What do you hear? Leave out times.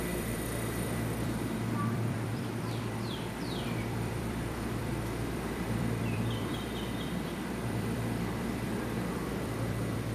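Taiwan Railway EMU3000 electric multiple unit standing at a station platform, its onboard equipment giving a steady low hum that swells and fades slightly.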